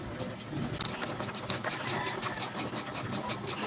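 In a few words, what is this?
cheese grater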